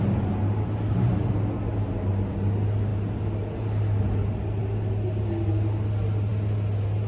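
New York City subway train in the station, a loud steady low hum over a rumbling noise, with a faint short pitch glide about two-thirds of the way through.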